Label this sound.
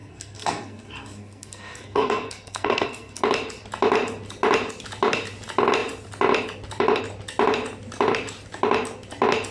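bushing puller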